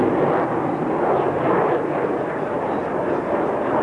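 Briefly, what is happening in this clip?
F/A-18 Hornet fighter jet flying in the air, its twin jet engines giving a dense, steady rushing noise.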